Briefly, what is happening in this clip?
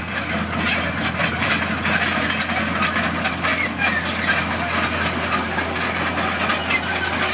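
Komatsu D41PX crawler bulldozer's diesel engine running steadily under load as it pushes rock, with a continuous clatter from its steel tracks and the stone.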